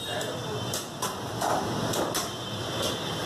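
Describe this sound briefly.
Meat cleaver chopping into a mutton carcass.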